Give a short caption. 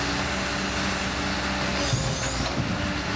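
Heavy diesel engine of a Caterpillar hydraulic excavator running steadily at working revs.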